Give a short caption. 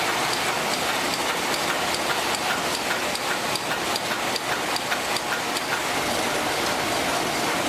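Reel-to-pack continuous-stationery printing and converting machine running, with a fast, even clatter over a steady hum.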